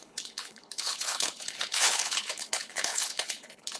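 Foil wrapper of a Pokémon booster pack crinkling and crackling in the hands as it is worked and pulled open, busiest about halfway through.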